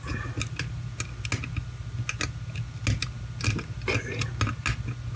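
Lock pick and tension wrench working the pin stacks of a pin-tumbler lock: scattered small metallic clicks and crunching at irregular intervals, as the plug drops into a deep false set.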